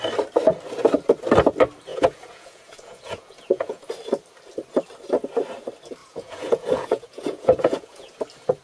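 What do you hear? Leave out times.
Irregular knocks, scrapes and creaks of bamboo being handled and worked, in short uneven bursts with gaps between them.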